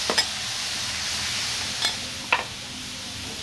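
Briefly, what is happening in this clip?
Food sizzling on a teppanyaki flat-top iron griddle while metal spatulas clack and scrape against the plate in quick runs of taps.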